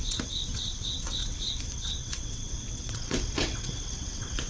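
Crickets chirping: a high pulsing trill of about five pulses a second for the first two seconds, then a steady high trill. Two sharp clicks come about three seconds in.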